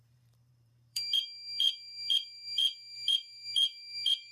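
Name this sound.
fire alarm horn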